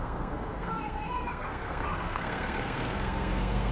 Berlin: Vermessungspunkt Friedelstraße / Maybachufer - Klangvermessung Kreuzkölln ::: 28.12.2012 :::17:06